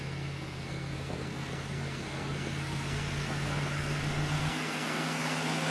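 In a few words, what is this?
vehicle engine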